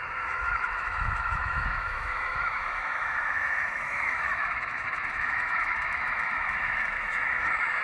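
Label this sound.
RC loader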